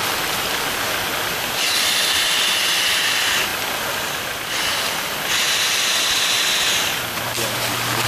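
Orange foam sleeping pad sliding and rubbing against the nylon of a hammock as it is worked inside: two long hissing swishes, each lasting about a second and a half.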